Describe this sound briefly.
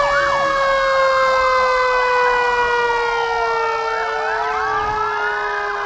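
Fire engine siren sounding.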